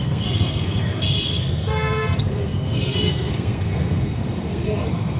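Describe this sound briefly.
Road traffic with repeated short toots of vehicle horns, under a person talking.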